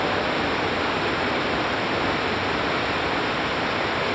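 Steady rush of a river waterfall: white water pouring over a rock ledge, heard close up.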